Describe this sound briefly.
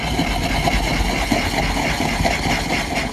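Wooden pestle grinding a dry seasoning rub of salt, pepper, thyme and garlic in a wooden mortar: a steady gritty rubbing and scraping.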